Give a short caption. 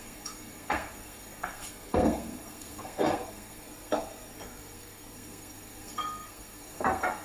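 Glassware knocking and clinking on a kitchen countertop as a glass jug of tea and a glass mug are handled and set down.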